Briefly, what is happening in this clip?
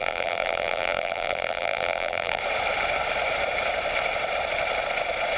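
A yacht's 16-inch two-bladed folding propeller and its engine, heard underwater: a loud, steady drone with many even tones while the propeller turns under power.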